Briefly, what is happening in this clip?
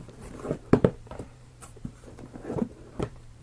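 Cardboard boxes being pulled out of a cardboard shipping case: irregular knocks, scrapes and rustles.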